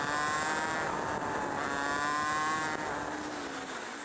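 Honda CT110's single-cylinder four-stroke engine running under way, with road and wind noise. Its pitch sags and then steps back up about halfway through. The sound fades out near the end.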